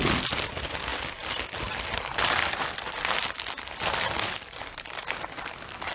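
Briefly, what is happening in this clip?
Thin clear plastic bag crinkling and rustling as hands slide a bundle of small plastic bead packets into it: an irregular, continuous crackle with louder rustles now and then.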